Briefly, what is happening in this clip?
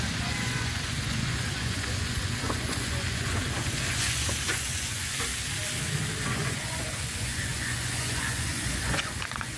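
Food frying in hot oil in a pan, a steady sizzle.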